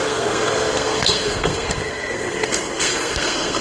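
Handling noise from a camera jostled along with a bag into a baggage scanner: one sharp knock about a second in, then a few softer bumps.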